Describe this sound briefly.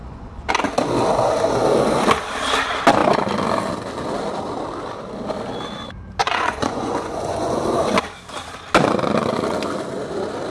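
Skateboard wheels rolling over pavement, with several sharp clacks of the board hitting the ground as the skater pops and lands tricks.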